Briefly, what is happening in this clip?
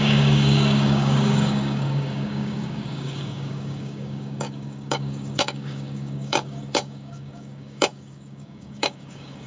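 A hammer tapping a wooden knife handle down onto its steel tang.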